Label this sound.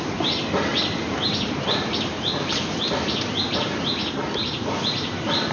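bird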